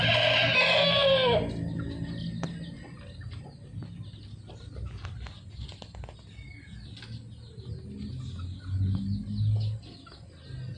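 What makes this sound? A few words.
rooster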